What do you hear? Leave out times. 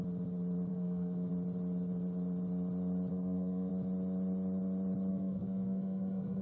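Yamaha XSR900's inline three-cylinder engine running under way.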